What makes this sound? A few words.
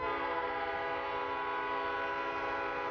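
train horn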